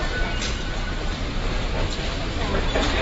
Taipei, Taiwan - Walking in the station platform
Walking in the station platform
中正區 (Zhongzheng), 台北市 (Taipei City), 中華民國